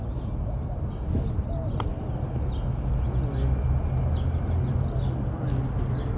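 A sand wedge striking a golf ball on a chip shot: a single sharp click about one and a half seconds in. Birds chirp throughout over a steady low rumble.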